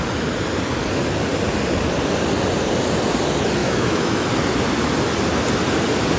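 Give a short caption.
Whitewater rushing down a lake spillway over rock ledges.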